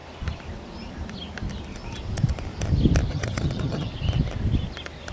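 Songbirds singing and chirping in open countryside, with many short, quick notes and clicks, over low, irregular rumbling that swells in the middle.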